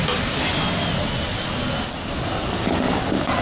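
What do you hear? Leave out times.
Potato fries sizzling in hot oil in a steel wok at the half-fried first stage.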